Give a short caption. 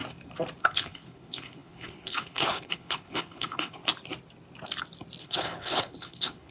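Close-miked eating of cold noodles with shredded cucumber.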